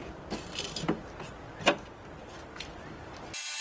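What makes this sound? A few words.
tile saw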